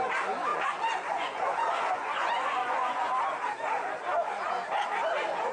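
A pack of hunting dogs yelping and barking without a break, many voices overlapping, as they give chase after a wild boar.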